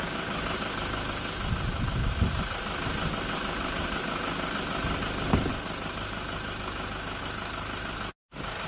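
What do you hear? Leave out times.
Wind buffeting the microphone: a steady rumble with gusts.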